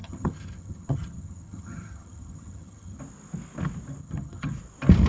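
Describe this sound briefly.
Polyethylene hull of a Hobie Outback kayak knocking and scraping against a pickup's tailgate and bed rails as it is lowered by hand. Scattered thunks.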